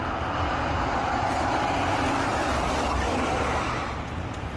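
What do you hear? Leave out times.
Street traffic: a steady low rumble.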